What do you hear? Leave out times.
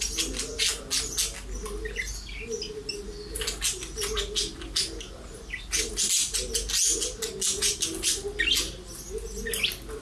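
Budgerigars chirping and chattering.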